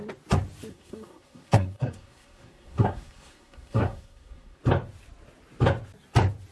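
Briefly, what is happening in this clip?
Foot-operated wooden rice pounder (dhenki) pounding grain.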